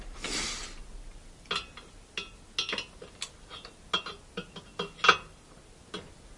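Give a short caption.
Socket ratchet clicking in short irregular strokes as the rotor bolt on an LG direct-drive washer motor is tightened.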